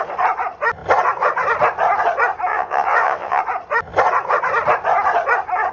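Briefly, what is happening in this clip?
Dogs barking at each other without pause, a dense, rapid run of overlapping barks and yips.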